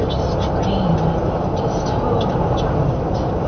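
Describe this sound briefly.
Steady road and engine noise from a car cruising on a highway, heard from inside the cabin, with a faint voice under it.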